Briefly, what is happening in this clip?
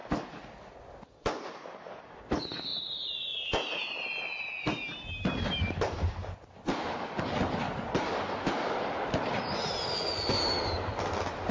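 Fireworks display: a rapid, irregular series of sharp bangs from bursting shells with crackling in between.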